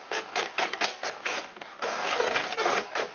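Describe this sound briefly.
Inkjet printer printing pages.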